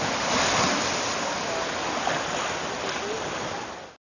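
Steady rushing of sea water and wind at the shoreline, with faint voices under it; it cuts off suddenly near the end.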